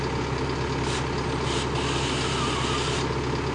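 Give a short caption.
An engine running steadily at idle, with a few short clicks and knocks over it.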